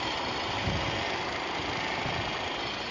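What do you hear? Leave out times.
Airbus A400M Atlas in flight overhead, its four turboprop engines and eight-bladed propellers giving a steady high whine over a broad drone.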